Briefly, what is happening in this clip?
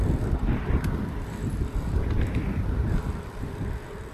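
Wind rumbling on the microphone of a moving bicycle, with tyre noise on asphalt.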